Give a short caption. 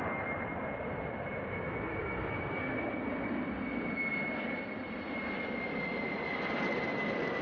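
Four-engine Ilyushin Il-76 jet flying low past, its D-30 turbofans giving a loud roar with a high whine that slowly falls in pitch.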